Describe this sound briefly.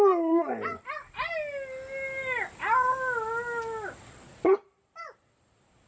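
Husky-type dog howling: a string of long pitched calls that slide down in pitch.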